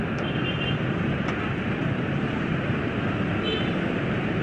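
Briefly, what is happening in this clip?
Steady din of heavily congested road traffic: cars, a bus and motorcycles idling and crawling in a jam.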